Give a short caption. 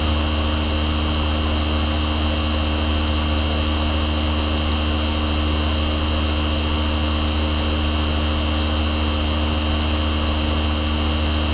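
A steady low electrical hum with a faint hiss behind it.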